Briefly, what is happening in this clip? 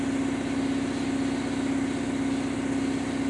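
A shop machine running steadily, a strong even hum with a slight regular pulsing and no change in pitch or level.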